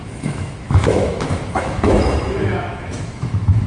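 A goalball, a ball with bells inside, is thrown across a hardwood gym floor. It strikes the floor about a second in and again about two seconds in, its bells jingling as it rolls, and gives a dull thud near the end as a diving defender blocks it.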